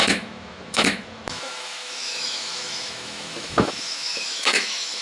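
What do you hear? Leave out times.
SOYI nail gun firing into the wooden strips of a lamp shade.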